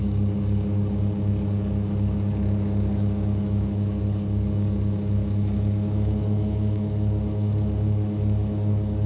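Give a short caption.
Cabin drone of a small twin-engine propeller airplane on approach to landing: a steady propeller hum with a fast throbbing beat.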